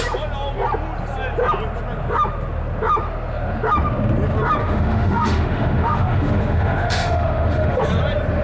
At the RWE soccer station during a soccer cup match. The sound of fireworks, fans chanting, the voice of the stadium speaker and the voice of the security guards, police and their dogs.
Am RWE Stadion während eines Pokal Spiels. Der Klang von Feuerwerkkörpern, Fangesänge, die Stimme des Stadionsprechers, Ordnern und Polizei mit ihren Hunden.
Projekt - Stadtklang//: Hörorte - topographic field recordings and social ambiences